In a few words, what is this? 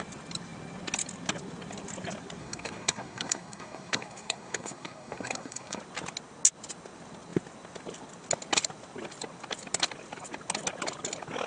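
machine tool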